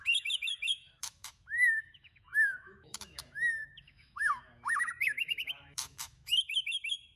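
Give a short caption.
White-rumped shama singing.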